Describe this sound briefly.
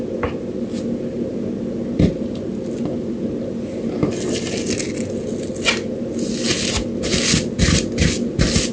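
Plastic cling wrap rustling and crinkling as it is pulled off and folded around raw meat by hand.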